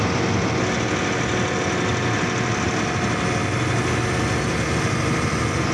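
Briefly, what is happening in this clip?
Volvo diesel engine of a 600 kVA generator set running steadily under electrical load, as its load current per phase climbs to around 210 A during a load test.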